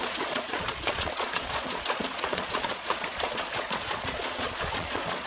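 A dog splashing water in a plastic tub, churning it with its front legs: rapid, continuous splashing.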